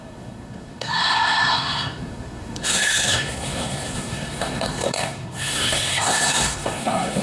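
LEGO Mindstorms EV3 servo motors whining in three short runs as the robot arm turns and lowers toward a wheel, with a few clicks between the runs.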